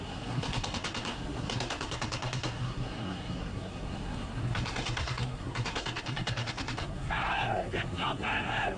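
Four short bursts of machine-gun fire from a helicopter door gun, at about ten shots a second, over the steady drone of the helicopter. Near the end a man yells, his voice falling in pitch.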